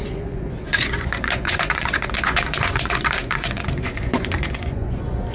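Aerosol spray paint can being shaken, its mixing ball rattling in a fast run of sharp clicks for about three seconds, followed a moment later by a single click.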